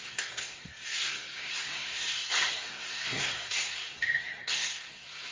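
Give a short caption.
Sparring footwork on a hardwood gym floor: shoes scuffing and squeaking in a quick irregular run of sharp strikes, mixed with the knocks of practice swords meeting in the bind.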